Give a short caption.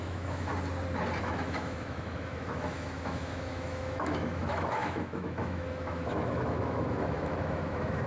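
XCMG crawler excavator's diesel engine running steadily under hydraulic load while it loads a dump truck, with repeated knocks and clatter of earth and broken asphalt landing in the steel truck bed.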